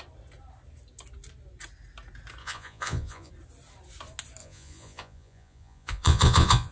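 Kitchen prep handling sounds: scattered light clicks and taps, one knock about two and a half seconds in, and a quick run of five or six sharp knocks near the end.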